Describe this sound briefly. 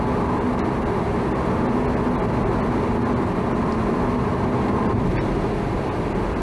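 Steady engine and road noise of a car driving, heard from inside the cabin.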